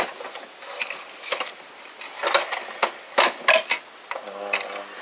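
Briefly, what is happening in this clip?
Wire cutters snipping through wires on a stripped CRT monitor, with clicks and knocks from its plastic chassis being handled: irregular sharp snaps.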